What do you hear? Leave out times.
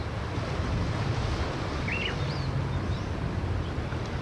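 Calm rocky-shore ambience.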